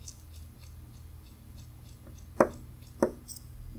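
Small metal clicks of a watchmaker's screwdriver and tweezers working on a watch movement in a movement holder as the pallet fork bridge comes off. Faint light ticking at first, then two sharper clicks with a short ring about two and a half and three seconds in.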